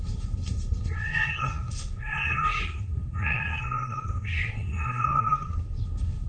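Cat meowing four times, about once a second, each meow a short arched call, over a steady low hum.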